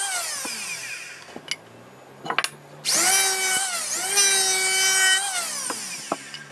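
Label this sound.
electric planer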